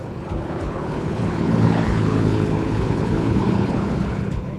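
Road traffic on a wet street: a vehicle's engine drones past close by, growing louder to a peak about two to three seconds in and then fading, over a steady background of passing traffic.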